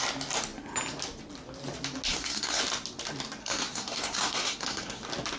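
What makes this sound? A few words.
card pack wrapper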